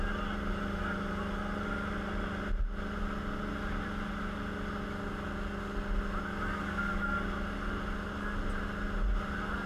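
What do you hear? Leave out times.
Wake boat's inboard engine droning steadily, with the rush of the breaking wake close by and wind rumbling on the microphone.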